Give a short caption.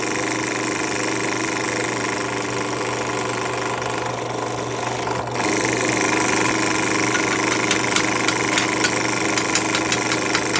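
Benchtop drill press motor running steadily while drilling out a Zippo lighter insert's flint tube, which is clogged with hardened debris.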